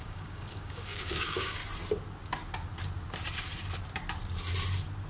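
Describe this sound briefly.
Handfuls of fresh basil leaves rustling as they are pushed into a clear plastic blender cup, with light taps and clinks against the plastic. The handling comes in several short spells.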